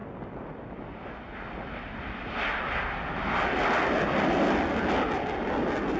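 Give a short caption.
Su-30SM fighter's twin AL-31FP turbofan engines at high power for takeoff.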